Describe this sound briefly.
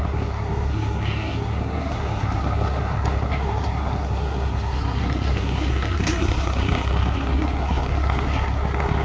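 Swaraj 855 tractor's three-cylinder diesel engine running steadily under heavy load, pulling a super seeder through wet soil in fourth low gear at about 1300–1400 rpm.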